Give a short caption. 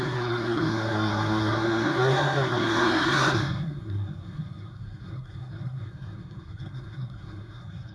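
Big-block V8 idling with a steady low rumble, heard from inside the car.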